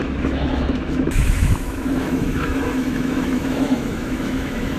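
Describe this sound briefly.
Mountain bike riding along a dirt singletrack trail: a steady rushing of tyres on dirt and the bike's rattle, with scattered knocks as it runs over bumps.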